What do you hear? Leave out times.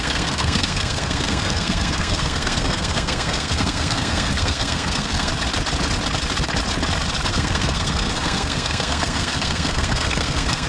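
An electric guitar and bass guitar, their pickups wired by line, dragged along wet asphalt together with a drum kit picked up by an overhead microphone: a loud, unbroken scraping and rumbling noise with no separate hits or pauses.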